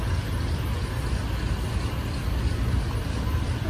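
Steady low rumble with a faint hiss above it: ambient background noise, with no distinct events.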